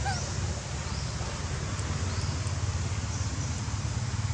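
Outdoor ambience: a steady low rumble underneath, with a short rising high chirp about a third of a second in and a few faint ticks around the middle.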